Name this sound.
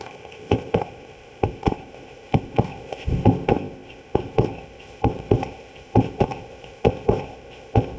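knocking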